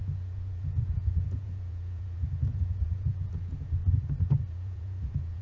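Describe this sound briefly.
Keyboard typing heard as bursts of quick, muffled low thumps, in three spells, over a steady low electrical hum.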